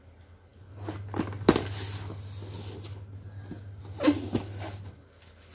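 Cardboard product box being handled and turned over on a tile floor: rustling with two sharp knocks, the louder about a second in and another about four seconds in.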